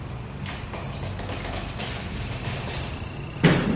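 Trigger spray bottle of vinyl and leather cleaner spritzing a cloth in a run of short hisses, then a single sharp knock near the end.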